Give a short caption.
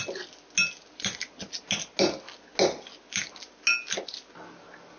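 A wire potato masher squashing steamed kabocha pumpkin in a glass bowl.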